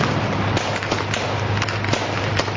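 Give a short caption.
Repeated bursts of automatic machine-gun fire, some in long rapid strings, over the low steady drone of an armoured vehicle's engine.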